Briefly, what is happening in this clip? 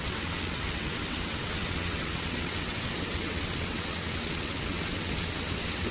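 Water rushing out through an opened dam gate: a steady, unbroken rush of heavy flow.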